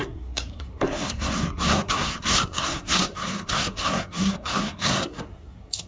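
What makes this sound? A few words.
hand saw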